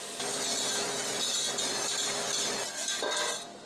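Butter sizzling as it melts in a hot stainless steel pot while being stirred: the first stage of a roux for béchamel. The hiss fades near the end.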